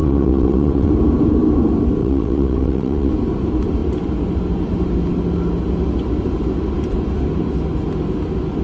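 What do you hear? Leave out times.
Steady low rumble of cabin noise inside a Boeing 737-800 on the ground, from its CFM56 engines at idle and the air-conditioning flow.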